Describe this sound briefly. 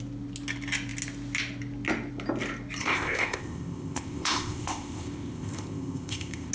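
Hen's eggs cracked on the rim of a stainless steel bowl and pulled apart by hand: scattered sharp taps and clicks of shell.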